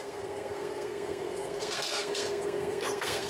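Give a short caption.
Concrete block-making machine running.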